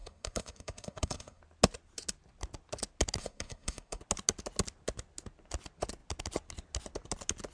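Computer keyboard typing: a run of quick, irregular keystrokes as text is entered into form fields.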